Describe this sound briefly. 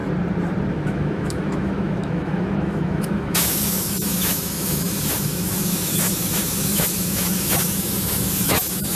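Air-fed paint spray gun spraying paint for a blend repair.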